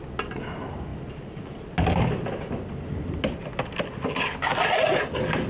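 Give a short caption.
Blended liquid being strained through a fine-mesh metal sieve into a steel bowl, with a spoon scraping and rubbing in the mesh and small metal clicks.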